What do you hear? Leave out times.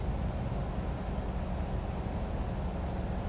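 An engine running steadily with a low drone.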